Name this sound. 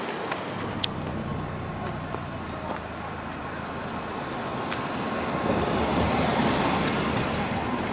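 car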